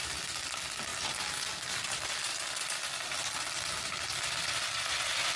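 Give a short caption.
Yakisoba noodles and sausage slices sizzling in a frying pan.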